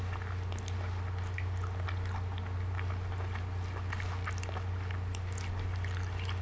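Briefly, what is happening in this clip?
Close-miked eating: chewing and wet mouth sounds from rice and dal eaten by hand, with many faint clicks.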